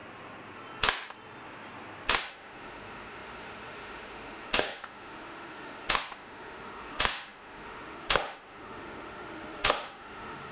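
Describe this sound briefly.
WE Browning Hi-Power gas blowback airsoft pistol firing on green gas.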